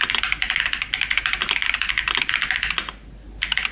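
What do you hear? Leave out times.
Fast typing on a MonsGeek M1 mechanical keyboard with stock Moyu Hades switches, a polycarbonate plate, foam damping and dye-sub PBT keycaps.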